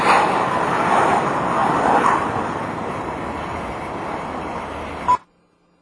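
Rushing noise of a Guided MLRS rocket launch, fading steadily as the rocket flies away, then cutting off abruptly after about five seconds.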